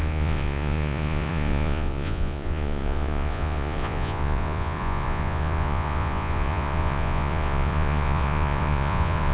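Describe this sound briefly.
Car driving on a highway, heard from inside: steady deep engine and tyre rumble, building slightly as the car gathers speed.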